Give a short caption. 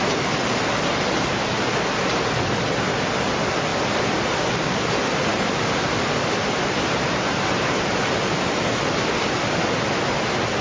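Fish-processing line running: conveyors and machinery with water, heard as a steady, even rushing noise.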